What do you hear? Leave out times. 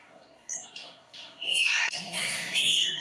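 Small monkeys calling: a string of loud, high-pitched squeaks and squawks, one after another.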